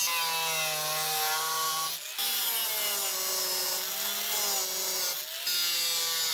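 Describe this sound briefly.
Angle grinder with a cut-off disc cutting through the steel of an old circular saw blade: a steady, loud grinding whine whose pitch wavers as the disc bites into the metal. There are a few short breaks in the cut.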